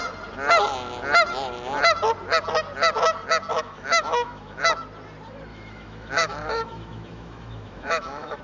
Arrington Lagoon at Dawes Park, Sheridan Rd & Church St, Evanston, IL, USA - lakefrontlurking-ducks
recording ducks and geese at the lagoon